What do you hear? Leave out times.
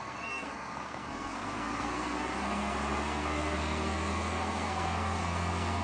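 City transit bus pulling away and accelerating.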